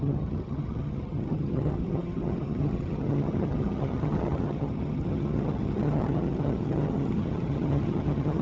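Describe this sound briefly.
Wind rushing over the microphone of a camera on a moving motorcycle, with the Kawasaki ZZR1200's inline-four engine running steadily beneath it at road speed.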